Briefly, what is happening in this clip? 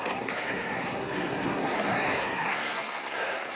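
Electric mountain bike riding down a dirt trail: steady tyre and rolling noise.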